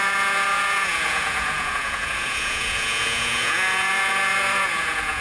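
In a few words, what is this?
motorcycle engine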